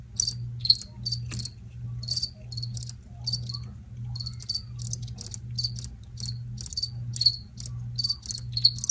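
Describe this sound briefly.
Several crickets chirping.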